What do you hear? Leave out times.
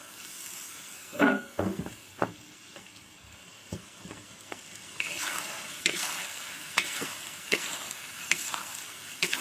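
Metal spatula stirring and scraping meat around a large metal wok as it fries, with steady sizzling underneath and repeated clanks and scrapes of metal on the pan.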